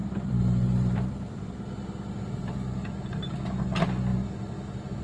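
Case backhoe loader's diesel engine running steadily as it works, pulling harder for about a second near the start, with a single sharp knock about four seconds in.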